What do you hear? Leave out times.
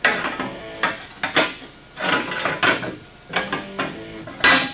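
Repeated sharp metallic clanks and rattles at uneven intervals as an aluminium A-arm skid plate is handled and knocked against the UTV's front lower A-arm during fitting.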